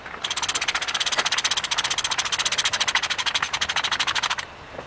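Fast, even ratchet-like clicking, about twenty clicks a second, as the top cap of a Buell XB front fork is turned by hand; it starts about half a second in and stops after about four seconds.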